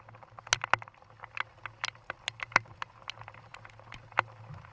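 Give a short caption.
Raindrops hitting the camera housing.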